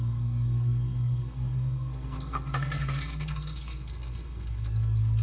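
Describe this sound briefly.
The electric accumulator pump motor of a Toyota/Lexus hydraulic brake booster (an SC430 brake master cylinder unit) runs with a steady hum.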